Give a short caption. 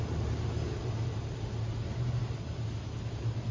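Tunnel car wash running around a car: a steady low rumble with a rushing hiss over it, slowly growing quieter.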